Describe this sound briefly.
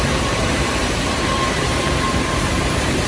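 Jet engines of a departing Airbus A321neo airliner heard from a distance on its takeoff and climb: a steady loud rumble with a faint whine that slowly drops in pitch.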